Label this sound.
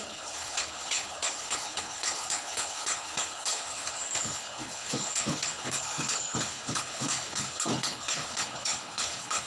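arc welding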